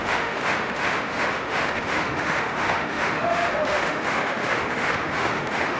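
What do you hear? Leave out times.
Large theatre audience applauding steadily, the many hand claps merging into an even pulse.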